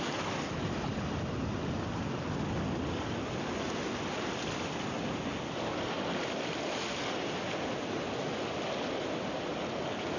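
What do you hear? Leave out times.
Sea waves washing onto the shore, with wind blowing on the microphone.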